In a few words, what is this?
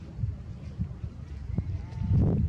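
wind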